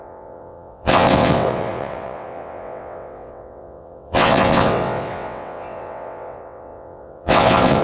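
A 5.56/.223 rifle fired in three quick strings of rapid shots, each a triple tap, about three seconds apart. Each string is followed by a long fading echo, with a faint ring from steel targets being hit.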